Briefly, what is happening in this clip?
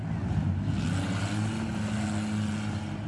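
Several demolition derby minivans' engines revving hard and falling back.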